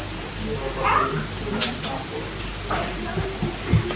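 A pet animal giving a few faint, short, meow-like cries, one rising about a second in and another near three seconds, with a brief click between them.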